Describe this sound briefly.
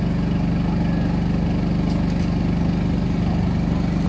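An engine running steadily at idle, a low even hum.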